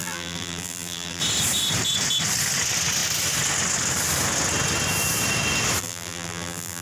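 Road traffic with trucks and auto-rickshaw engines running past, under a steady hiss of straw brooms sweeping dust across the road surface. A few short high-pitched tones sound about a half to two and a half seconds in.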